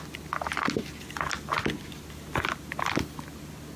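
Plastic Kiinde Foodii filler squeeze bottle and plastic storage pouch crinkling and crackling as the bottle is squeezed to push yogurt into the pouch, in a series of short, irregular crackles.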